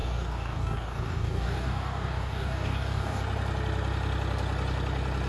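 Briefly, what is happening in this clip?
Diesel engine of a farm tractor with a front loader running under load as it pushes and lifts brush, the engine note steady with a few brief dips.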